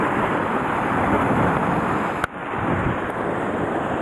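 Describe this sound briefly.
Surf washing against a rocky shore with wind buffeting the microphone, a steady rushing noise.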